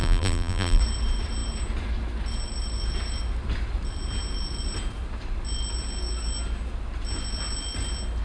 Näituse st. railway crossing, Tartu, Estonia